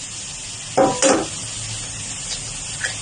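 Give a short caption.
Eggs frying in oil in a nonstick pan, a steady faint sizzle, broken by a few sharp knocks and taps.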